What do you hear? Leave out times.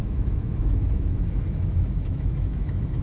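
Steady low rumble of a car driving on a rough dirt road, heard inside the cabin: engine and tyre noise, with a few faint ticks scattered through.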